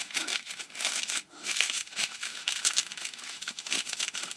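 Plastic packet crinkling on and off, with many small crackles, as fingers work a small sealing washer out of it.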